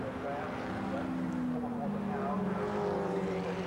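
Engines of historic racing sports cars, among them a Mercedes-Benz 300 SLS and an Austin-Healey 100S, running at race speed: a steady engine drone whose pitch drifts slightly as they pass.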